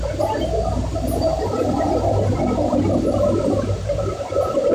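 Electric water pump running with a low hum while water gurgles through it; the hum eases off about four seconds in.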